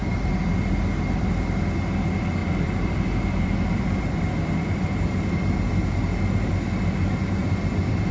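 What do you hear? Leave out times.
Boeing 767-336ER's Rolls-Royce RB211 turbofans heard from inside the cabin, running steadily at low power with a faint high whine.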